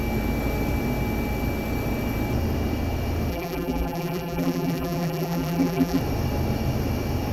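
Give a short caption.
Helicopter turbine engine and rotor noise heard from inside the cabin: a steady drone with high steady whines over it, its tone shifting slightly a few times.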